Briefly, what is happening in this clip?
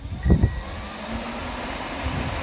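Chevy Impala's electric radiator cooling fan running close to the microphone.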